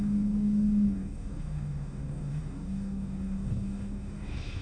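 Car engine and tyre noise heard from inside the cabin: a steady low drone with a hum that drops in pitch for about a second before coming back.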